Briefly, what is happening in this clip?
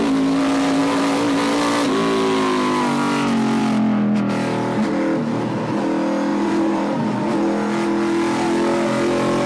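NASCAR stock car's V8 engine heard from inside the cockpit at racing speed, very loud, its pitch climbing under acceleration and falling back again and again, with several sudden drops as the driver shifts or lifts for corners.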